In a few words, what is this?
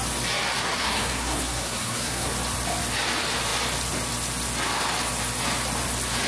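tap water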